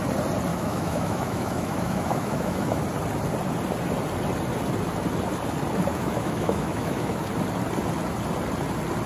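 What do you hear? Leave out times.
Small forest waterfall and creek: water rushing and splashing steadily over rocks and fallen logs, filmed close to a little cascade over a rock ledge.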